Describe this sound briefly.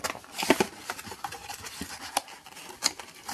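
A foil Pokémon booster pack and its plastic blister packaging being torn open and crinkled by hand.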